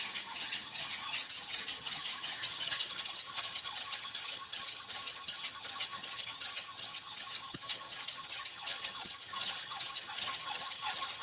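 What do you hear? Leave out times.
Homemade motor-driven power hacksaw switched on and cutting a 40 mm hollow metal rod held in a vice: a steady, fast rasping rattle from the blade's back-and-forth strokes over a steady motor whine, starting suddenly.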